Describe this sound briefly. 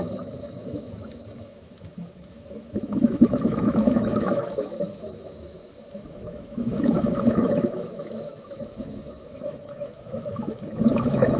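Scuba diver breathing through a regulator underwater: a short hiss on each inhale.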